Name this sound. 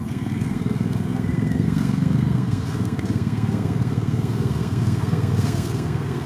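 background rumble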